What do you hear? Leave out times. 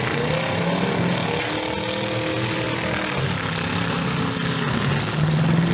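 Several full-size demolition derby cars' engines revving at once, loud and steady, their pitch rising and falling as the cars drive at each other in the arena.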